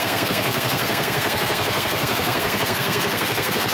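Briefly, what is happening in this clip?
Belt-fed machine gun firing one long, continuous burst: a rapid, unbroken stream of shots with no pause.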